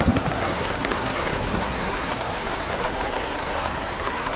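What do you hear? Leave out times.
Steady rain falling on an umbrella canopy.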